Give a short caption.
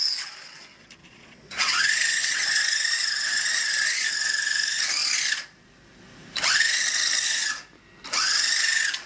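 Homemade RC car's small electric drive motor and gearing whining at high speed.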